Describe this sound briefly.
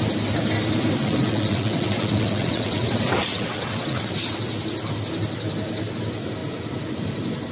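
Toilet paper and kitchen towel production line running.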